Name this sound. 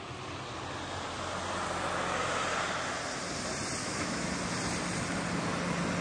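traffic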